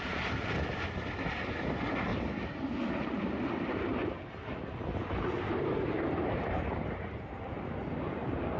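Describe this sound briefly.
Jet engines of a formation of F/A-18 fighter jets flying past.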